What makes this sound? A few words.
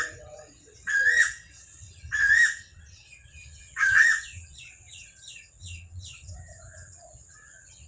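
bird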